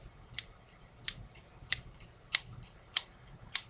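A pair of scissors opened and closed repeatedly, the blades meeting in sharp snips at a steady pace, about six strong ones roughly every 0.6 seconds with fainter clicks between.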